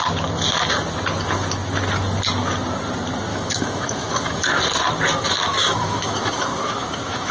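A person biting into an ear of 'Bodacious' sweet corn on the cob, then chewing the kernels: crisp crunches and clicks, scattered at first and clustered around four and a half to five and a half seconds in.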